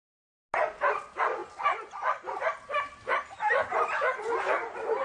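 Several kennelled pointer dogs barking at once in a rapid, overlapping chorus, starting suddenly about half a second in.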